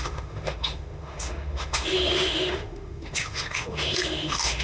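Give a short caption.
Close-up eating sounds: chewing chicken biryani with many small wet mouth clicks, and crisp bites into raw cucumber.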